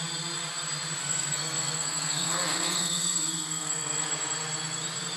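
Small quadcopter's electric motors and propellers buzzing steadily in flight, with a slight waver in pitch as it makes abrupt changes of direction, a little louder around the middle.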